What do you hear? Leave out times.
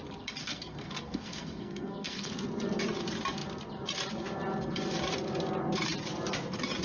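A garden hoe scraping soil back and forth over a wire-mesh sieve screen, with repeated sharp clinks and rattles as stones and the hoe blade hit the metal mesh: soil being sifted through into a tub below, leaving stones and roots on top.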